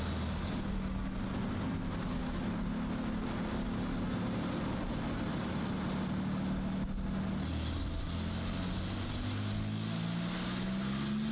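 Porsche 997 Turbo S twin-turbo flat-six, 9ff-tuned and fitted with a Capristo exhaust, running in gear on a chassis dyno at low revs, around 1,700 rpm. The note holds steady for about eight seconds, then the revs climb slowly, with a faint high whistle rising alongside.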